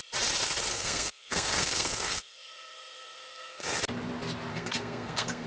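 Carbide hollowing tool cutting inside a spinning oak bowl on a lathe: a steady hissing scrape that breaks off abruptly twice and stops about two seconds in. After a brief near silence, a low steady hum with a few sharp metallic clicks as a hollowing rig's arm is handled.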